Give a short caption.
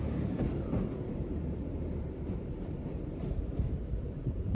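Class 158 diesel multiple unit pulling away, its diesel engines running under power with a steady low hum that fades as the train moves off.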